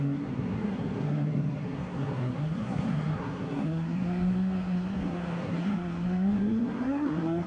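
Lamborghini Murciélago Roadster's V12 engine running at low revs as the car pulls away, then revving up in a rising climb over the last couple of seconds before the sound cuts off.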